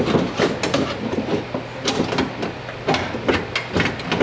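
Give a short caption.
Power window regulator and motor assembly being worked up into a car door's inner panel: irregular metallic clicks, knocks and scrapes as the rails, cables and motor bump against the door's sheet metal.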